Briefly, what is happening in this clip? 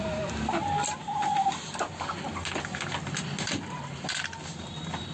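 Hens in a coop.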